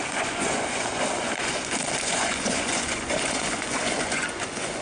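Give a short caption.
Footsteps crunching through snow and dry grass, with crackling and rustling.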